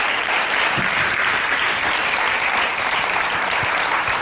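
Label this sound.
applause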